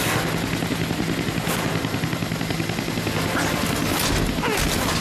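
Helicopter rotor beating steadily with a fast, even pulse, with a few short sharp hits over it.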